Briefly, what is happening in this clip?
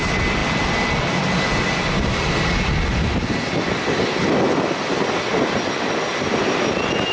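Boeing 737-800 airliner on final approach, its CFM56-7B turbofan engines making a steady jet noise with a thin high whine.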